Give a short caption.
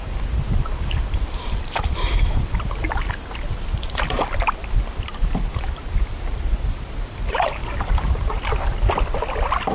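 Canoe being paddled.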